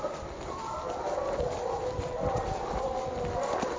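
A pack of foxhounds in full cry inside a barn, many overlapping howling voices at once, as they hunt round and round in it; the filmer and uploader take it for hounds on a fox.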